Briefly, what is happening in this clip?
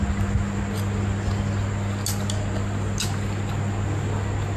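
Wooden chopsticks clicking against a porcelain rice bowl a handful of times while eating.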